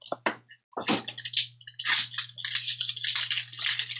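Foil trading-card pack wrapper handled with a few light clicks, then crinkled and torn open from about a second in: an irregular crackling rustle. A faint steady low hum runs underneath.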